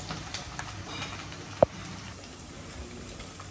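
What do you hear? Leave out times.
Chicken-and-potato pieces deep-frying in hot oil in a metal kadai: a steady sizzle, with a wooden spatula stirring and scraping the pan.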